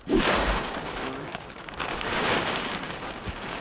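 Blue plastic tarp crinkling and rustling continuously as it is handled, starting about a third of a second in and swelling again in the middle.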